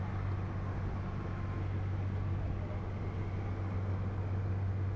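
Motorboat engine running steadily with a constant low hum.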